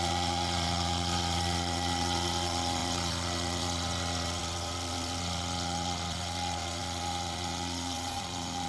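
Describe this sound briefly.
Husqvarna 535LS two-stroke string trimmer running at high revs while edging along a sidewalk.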